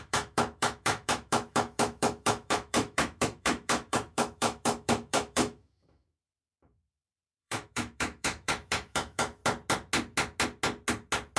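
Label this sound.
hammer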